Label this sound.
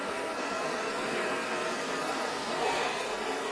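gas torch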